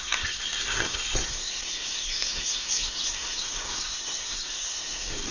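Outdoor creekside ambience: a steady high insect drone, with a few short high chirps between about two and three seconds in. A couple of sharp knocks come early, the louder one about one and a half seconds in.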